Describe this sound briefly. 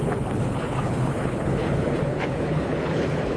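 Toyota 4Runner TRD Pro's V6 engine running as the truck approaches.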